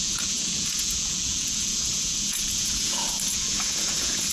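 Steady faint outdoor hiss with a few short sharp clicks, about half a second in and again about two and a half seconds in, as a caught smallmouth bass and its lure are handled over a landing net.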